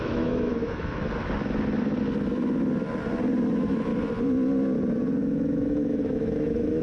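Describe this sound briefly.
Two-stroke engine of a 2018 KTM 250 XC dirt bike running under changing throttle on a trail.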